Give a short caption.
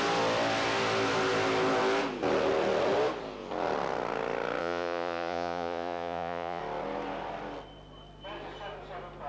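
Drag-sprint motorcycle engine revved hard and repeatedly, the pitch swinging up and down without a break.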